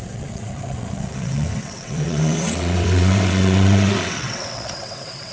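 Land Rover Discovery's 2.5-litre turbo-diesel engine revving hard under load while climbing a soft sand dune. The pitch rises about one and a half seconds in, it is loudest around two and a half to three and a half seconds in, then it eases off.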